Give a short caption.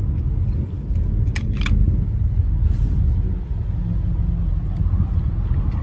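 A car engine running with a steady low rumble.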